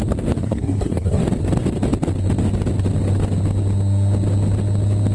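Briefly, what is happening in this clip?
1997 Mazda Miata's 1.8-litre four-cylinder engine running hard at track speed, heard from inside the open-top cockpit over a heavy rush of wind and road noise. The engine note shifts up and down with throttle and gears early on.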